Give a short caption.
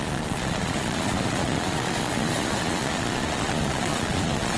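Trials motorcycle engine running as the bike climbs rock ledges, under a steady rushing noise.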